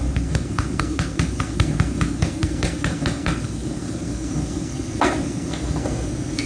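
Fingers rubbing together to crumble ground black pepper over a fish in a wok: a quick run of light clicks for about three and a half seconds, then two more single clicks, over a steady low hum.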